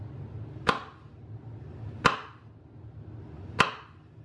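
Knife slicing through a Granny Smith apple and striking a wooden cutting board: three sharp chops about a second and a half apart.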